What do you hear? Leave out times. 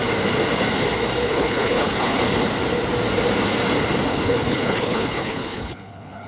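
Japanese level-crossing warning bells ringing while Keisei electric trains pass, the wheels clattering over the rail joints.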